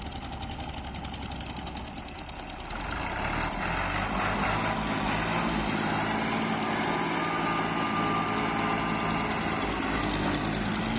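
Al Ghazi farm tractor's diesel engine running with a fast, even pulse. About two and a half seconds in it gets louder and stays up as the tractor pulls away.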